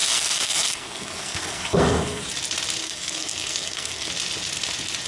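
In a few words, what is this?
frying food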